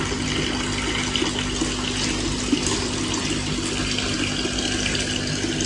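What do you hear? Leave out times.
Water running and splashing steadily into a koi fry tank, with a steady low hum underneath.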